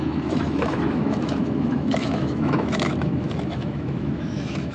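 Steady rumble of passing road traffic, easing off near the end, with a few light clicks and taps over it.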